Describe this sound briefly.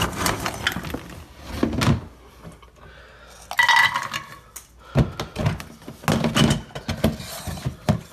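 Dry dog kibble being scooped with a plastic cup and poured into a dog bowl.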